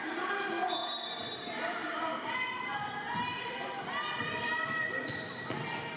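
A basketball bouncing on a hardwood gym floor, with short high squeaks and voices in the echoing hall.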